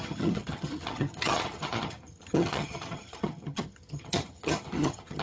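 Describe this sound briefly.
Small steel biometric handgun safe being pried at the lid seam with a pry tool: irregular metallic knocks, clicks and scrapes as the tool is forced in and levered.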